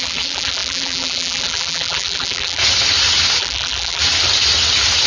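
Battered chicken wings frying in oil in a wok: a steady sizzling hiss.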